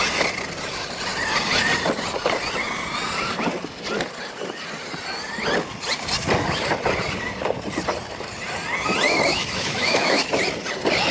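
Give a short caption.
Two Losi LMT radio-controlled monster trucks racing on dirt: the high-pitched whine of their brushless electric motors and gear drivetrains rising and falling as they accelerate and slow.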